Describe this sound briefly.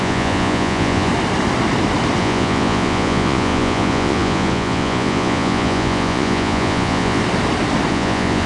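Low waterfall and river rapids: a steady, loud rush of water pouring over rock ledges, unchanging throughout.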